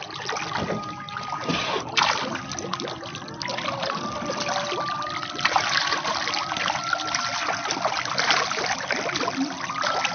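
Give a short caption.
A packed school of farmed tilapia churning at the surface of a floating river cage, making a dense, continuous patter of small splashes and trickling water.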